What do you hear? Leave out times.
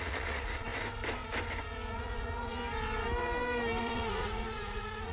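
Small brushed electric motors and 50 mm propellers of a foam RC model airliner whining at full power as it takes off and flies past.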